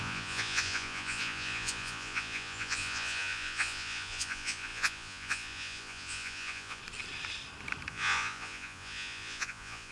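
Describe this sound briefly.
Bicycle rolling along a wet asphalt path in the rain: a steady hiss of the tyres on the wet surface, with many sharp ticks of raindrops striking the camera, and the rider breathing now and then.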